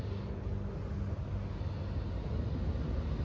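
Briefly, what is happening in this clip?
The 95-horsepower diesel engine of a 2006 Kobelco ED150 Blade Runner excavator running steadily.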